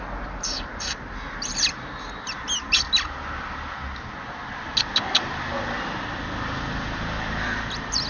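Kittens squeaking: a run of short, high squeaks, a few more a little later, then a cluster of falling squeaks near the end.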